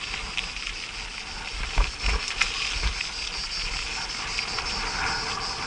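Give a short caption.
Mountain bike ridden over a rough dirt trail: a low rumble from the tyres and frame with scattered sharp knocks and rattles from the bike. Steady high chirring of insects, such as crickets, runs underneath.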